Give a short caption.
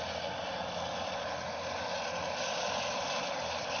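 Large Caterpillar wheel loader's diesel engine working as the machine tips gravel into a steel tipper trailer and drives to the stockpile, its noise rising and falling as it moves.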